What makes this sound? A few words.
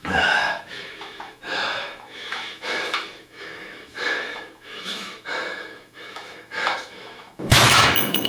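water tap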